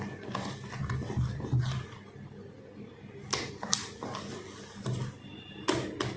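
Thick cake batter squelching as a hand kneads and mixes it in a stainless steel bowl, with a few sharp knocks against the bowl about three and a half seconds in and again near the end, over a low steady hum.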